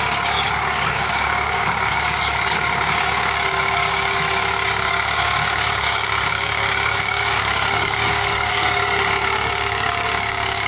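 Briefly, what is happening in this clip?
Tractor diesel engine running steadily under load while it pulls a rotary tiller through the soil.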